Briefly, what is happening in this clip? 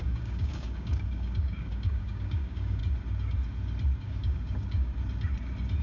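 Land Rover engine heard from inside the cab, a steady low rumble as the vehicle crawls along a rough, overgrown track.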